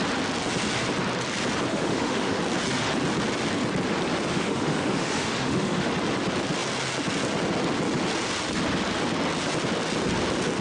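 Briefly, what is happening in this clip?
Fireworks barrage: many shells bursting in quick succession, so the bangs run together into one continuous din with no pauses.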